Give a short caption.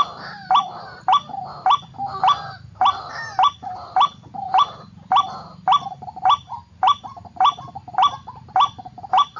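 Watercock calling.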